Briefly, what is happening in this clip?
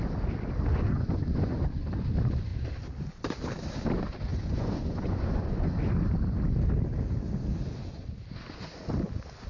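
Wind noise on an action camera's microphone while snowboarding downhill, a continuous low rumble that swells and eases, mixed with the hiss and scrape of the snowboard's edge on packed groomed snow.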